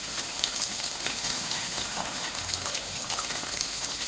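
Chicken karahi gravy bubbling and sizzling in the pan, a steady hiss of liquid sprinkled with many small pops, as the curry simmers at its finishing stage.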